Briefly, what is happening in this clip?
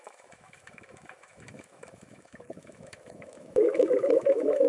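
Muffled underwater water noise, gurgling and rushing, heard through a camera's waterproof housing.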